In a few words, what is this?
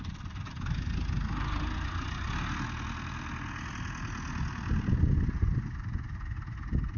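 tractor engine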